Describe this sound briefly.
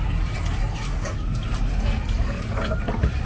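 Pestle grinding and stirring a wet sauce paste in a stone mortar (cobek), with water poured in from a plastic jug, giving wet squelching and scattered scraping clicks against the stone.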